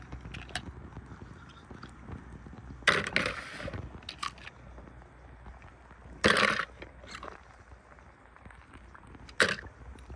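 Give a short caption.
Small die-cast toy cars clicking and scraping on a marble pool edge.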